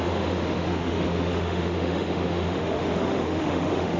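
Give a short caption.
Steady cabin noise of a Cessna Caravan in flight: its PT6A turboprop and propeller give a constant low hum under a loud rush of air.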